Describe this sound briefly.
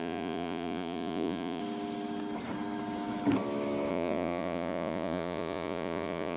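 Monoprice Select Plus 3D printer printing a first layer: its stepper motors whine in steady tones.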